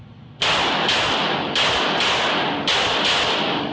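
STI 2011 pistol in .40 S&W firing about six shots in quick succession, roughly half a second apart, each shot echoing heavily off the concrete walls of an indoor range bay. The sound cuts off suddenly just before the end.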